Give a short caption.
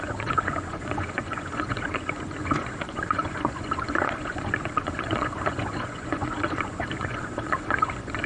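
Paddling a small boat on a lake: water splashing and dripping off the paddle and lapping against the hull as a steady crackle.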